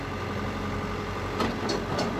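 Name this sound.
backhoe loader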